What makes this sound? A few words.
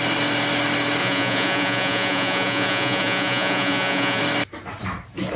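machine hum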